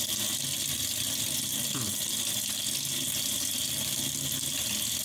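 Kitchen tap running steadily into a stainless steel sink, left running to warm up to lukewarm, with a finger held in the stream to feel its temperature.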